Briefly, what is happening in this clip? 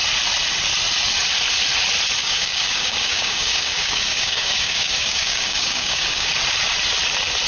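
Pieces of fish frying in hot oil in a pan over a wood fire, a steady sizzle.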